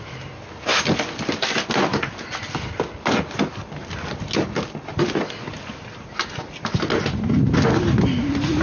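A cardboard shipping box being opened by hand: about a dozen sharp rips and crackles of packing tape and cardboard flaps, followed by a longer rasping stretch near the end.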